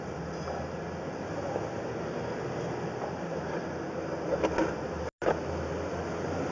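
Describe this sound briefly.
Sewer inspection camera and its push cable being pulled back through the pipe.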